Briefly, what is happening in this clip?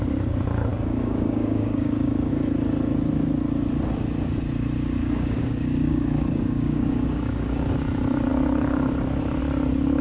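Dirt bike engine running steadily under way, its pitch dipping and picking up again several times as the rider eases off and back on the throttle.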